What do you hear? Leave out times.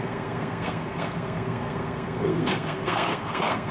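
Scissor blade scraping and slicing through packing tape on a cardboard box: a few faint clicks.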